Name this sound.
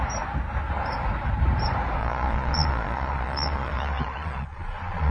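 bird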